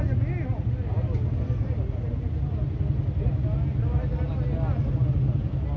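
A steady low vehicle engine rumble, with people talking indistinctly over it near the start and again in the second half.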